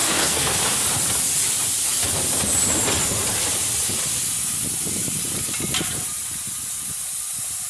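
Rockslide: boulders tumbling and crashing down onto a truck, heard as a loud continuous rushing hiss that cuts off abruptly near the end.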